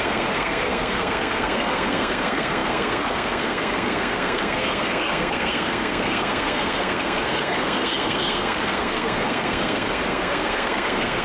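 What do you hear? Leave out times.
Steady low hiss of background noise, with faint high chirps a few times.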